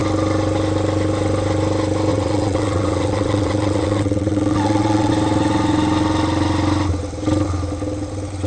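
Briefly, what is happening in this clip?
Kawasaki KZ200 (Binter Merzy) single-cylinder four-stroke engine running while the chopper is ridden.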